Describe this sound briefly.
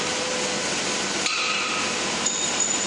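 Foundry workshop noise: a steady machinery hum under a dense clatter.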